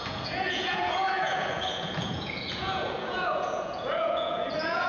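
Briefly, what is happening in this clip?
Basketball being dribbled on a hardwood gym floor, with repeated bounces, under constant voices of players and spectators calling out, in a large echoing gymnasium.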